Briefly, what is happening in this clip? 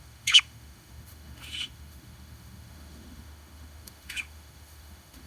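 Budgerigar chirps: short, sharp calls, singly and in quick clusters of two or three, about a dozen in all.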